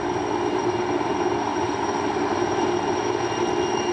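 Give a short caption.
A Sikorsky S-64 Skycrane heavy-lift helicopter and a small light helicopter hovering together: a loud, steady drone of rotors and turbine engines with a thin, steady high whine over it.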